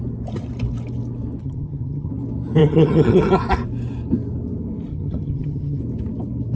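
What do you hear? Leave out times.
Water sloshing over a steady low hum aboard a fishing boat.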